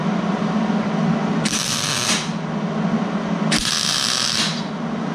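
Two short wire-feed welding tacks on steel bed-frame angle iron, each arc sizzling for about a second. The second comes about two seconds after the first and starts with a sharp snap.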